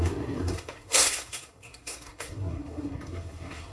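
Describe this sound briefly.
Kitchen cookware and utensils being handled: irregular knocks and clatters.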